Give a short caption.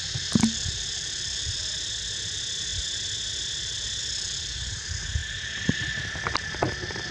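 Cicadas droning in a steady, high-pitched chorus, with a fast pulsing shimmer in the highest notes.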